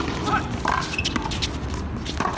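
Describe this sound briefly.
Outdoor racquetball rally: a racquetball cracking off racquets and a concrete wall in sharp, irregular hits, with players' brief calls.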